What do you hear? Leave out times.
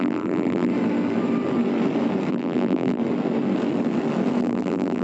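Rocket launch: the engine's loud, steady rushing roar at liftoff, heard on an old newsreel film soundtrack.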